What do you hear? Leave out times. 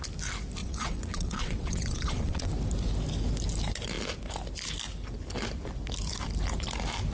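Close-miked chewing and biting of crunchy food: a dense run of irregular crunches and crackles.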